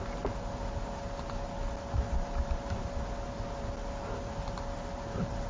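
A few scattered computer keyboard and mouse clicks over a steady, many-toned hum, with some soft low thumps about midway.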